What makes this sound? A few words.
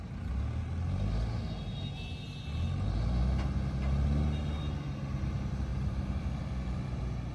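crane engine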